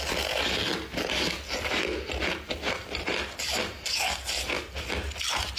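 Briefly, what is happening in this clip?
Plastic scraper scraping and chipping thick, snowy freezer frost: a fast, uneven run of gritty crunching scrapes, with a steady low hum beneath.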